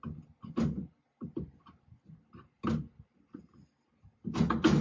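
Irregular metal knocks, clinks and scrapes as a heavy rear differential third member is worked into a Toyota Tacoma's axle housing and onto its studs, with a louder burst of clatter near the end as it seats.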